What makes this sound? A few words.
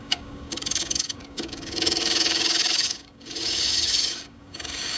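wood lathe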